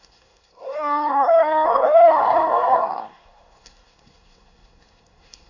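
A man's voice imitating an animal call as a lure: one drawn-out cry starting about half a second in and lasting about two and a half seconds, broken twice.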